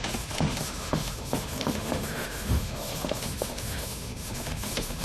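Rubbing and scuffing with scattered light clicks and knocks, the handling noise of someone moving about at a whiteboard.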